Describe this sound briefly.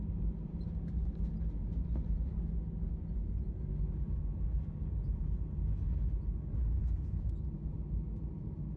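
Cabin noise of an Airbus A320-200 rolling out after touchdown and taxiing: a heavy, steady low rumble from the engines and the landing gear on the runway and taxiway, loudest early on the rollout.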